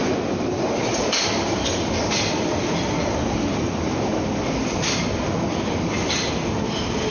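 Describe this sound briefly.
London Underground Piccadilly line 1973 Stock train pulling into a tube platform.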